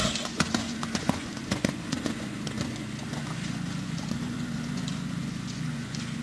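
A pony's hoofbeats on a sand arena, distinct knocks in the first couple of seconds, then fainter as it moves away. A steady low hum runs underneath.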